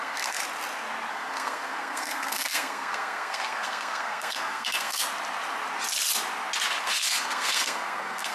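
A table knife scraping cream cheese across a bagel half, then a plastic smoked-salmon pack being handled, crinkling in short sharp bursts, the loudest past the middle, over a steady hiss.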